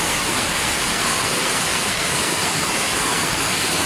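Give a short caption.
A shallow rocky river rushing over stones: a steady, even wash of running water.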